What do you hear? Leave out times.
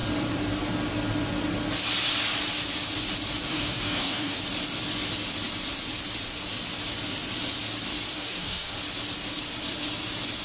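CNC plasma cutter with a Hypertherm torch cutting steel plate: the arc hisses with a steady high-pitched whine in separate cuts.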